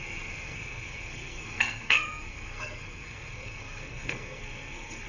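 A metal spoon knocking and clinking against a metal cooking pot about five times as curd is spooned into the chicken. The loudest knock comes about one and a half seconds in and rings briefly. A steady hiss runs underneath.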